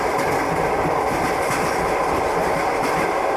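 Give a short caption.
A moving train heard from inside the carriage: a steady rumble of wheels on rails, with frequent sharp clicks and clatter.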